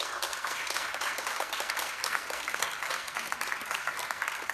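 A seated audience of a couple dozen people applauding at the end of a talk: clapping breaks out suddenly just after the start, holds steady, and begins to thin out near the end.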